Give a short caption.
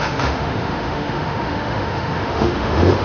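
Trucks in a parade convoy driving past with engines running.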